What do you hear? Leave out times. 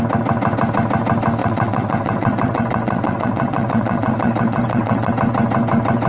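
Field Marshall tractor's single-cylinder two-stroke diesel engine running, a rapid, even beat of firing strokes.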